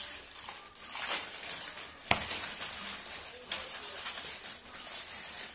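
Crinkling and rustling of Lay's potato chip packets being handled and dug into, with chips being crunched, as a run of irregular crackles. A single sharp snap about two seconds in stands out as the loudest sound.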